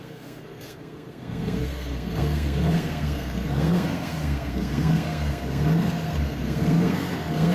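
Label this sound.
van engine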